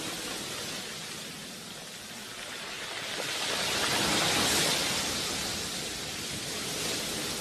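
Wind rushing and buffeting over the microphone as a steady noise, swelling about four seconds in and then easing.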